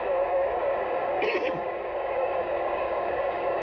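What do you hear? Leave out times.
Uniden Grant XL CB radio's speaker playing an incoming transmission from another station. It is a thin, band-limited sound: a voice garbled beyond understanding under hiss and steady whistling tones.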